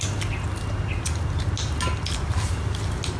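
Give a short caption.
Forks and spoons clicking and scraping on plates and bowls as several people eat: irregular light clinks over a steady low hum.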